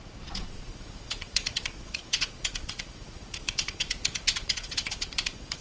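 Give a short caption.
Typing on a computer keyboard.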